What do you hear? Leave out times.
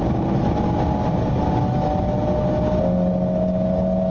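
Cabin sound of a 300 series Shinkansen accelerating: the inverter and traction motors whine in several tones that climb slowly in pitch.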